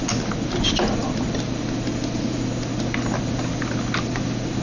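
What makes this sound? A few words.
computer mouse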